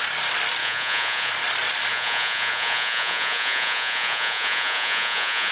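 3D-printed plastic pericyclic (nutating) bevel-gear gearbox driven at high speed by a DC motor, its rapidly nutating gears meshing in a steady, noisy mechanical whir that cuts in suddenly at the outset.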